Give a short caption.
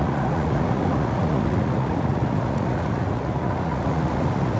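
Suzuki GS 150's single-cylinder four-stroke engine running steadily while the motorcycle rides along at low speed.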